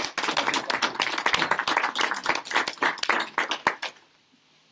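A small audience applauding, a dense run of hand claps that stops about four seconds in.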